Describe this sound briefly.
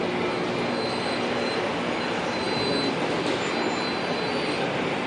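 Steady whirring machine noise of a running reflow oven and its board conveyor on a surface-mount PCB production line.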